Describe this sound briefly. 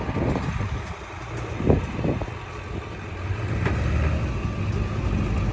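Heavy truck engine idling steadily.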